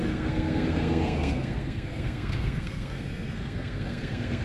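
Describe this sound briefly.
Busy road traffic: vehicle engines rumbling past, swelling and fading.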